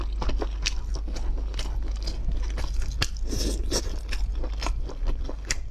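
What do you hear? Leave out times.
A person biting and chewing roast duck close to the microphone, with many sharp, irregular crunches and wet chewing sounds.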